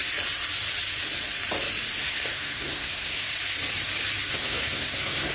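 Grated carrots sizzling in ghee in a metal kadai while a spatula stirs sugar through them, with light scrapes of the spatula against the pan every second or so.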